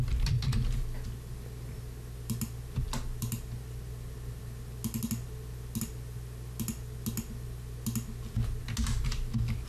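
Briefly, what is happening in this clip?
Typing on a computer keyboard.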